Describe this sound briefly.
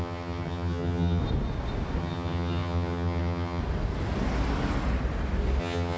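Road traffic passing close by over a steady low rumble.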